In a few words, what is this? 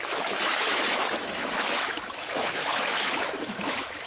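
footsteps in water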